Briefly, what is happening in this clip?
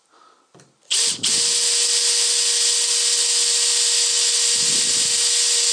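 Power drill with a twist bit drilling out the rivets that hold a lock to a fibreglass bonnet.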